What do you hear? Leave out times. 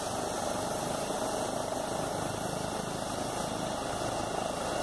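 Eurocopter EC135 air ambulance helicopter running on the ground with its main rotor turning: a loud, steady rotor rush with a high turbine whine over it.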